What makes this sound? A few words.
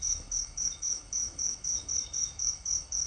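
cricket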